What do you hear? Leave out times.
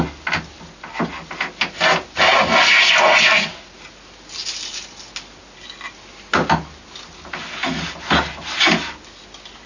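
Stanley No. 72 chamfer plane cutting a chamfer along the edge of a wooden table leg.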